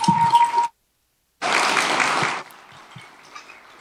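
Audience applause after a talk, with a steady high tone over it for the first second. The sound drops out completely for under a second, comes back, and stops about two and a half seconds in, leaving faint room noise.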